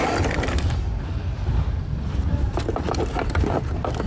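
A gloved hand rummaging through a plastic tackle box of fishing tackle: a rustle just after the start, then a quick run of light clicks and clinks from metal snap swivels and spools being moved, about three seconds in.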